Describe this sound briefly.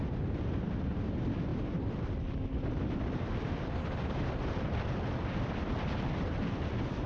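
Sport motorcycle running at highway speed: heavy wind rush on the microphone over the engine's steady drone.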